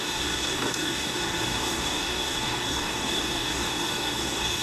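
Steady hum of a CNC mill-turn machine standing idle, with a fixed high-pitched tone over it. A couple of faint clicks come about one and two seconds in.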